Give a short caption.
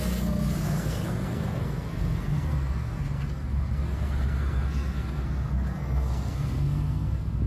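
Steady low rumble of a motor vehicle engine running close by, mixed with road traffic noise.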